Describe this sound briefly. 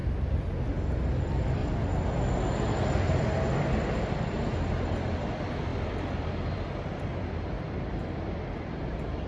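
City street traffic noise.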